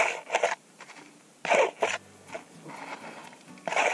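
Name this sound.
scoop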